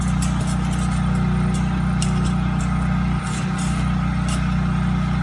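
An engine idling steadily with a low hum, under scattered light clicks of fencing wire and a ratchet wire strainer being handled as the wire is twisted into a tie.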